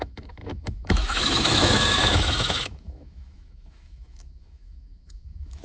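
A cordless drill-driver with a T15 Torx bit runs for about two seconds, backing out a small screw from plastic center console trim, then stops suddenly. Light clicks of handling come before and after it.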